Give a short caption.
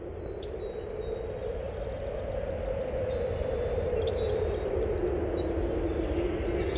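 Birds chirping over a steady low noise bed of outdoor ambience, fading in from quiet.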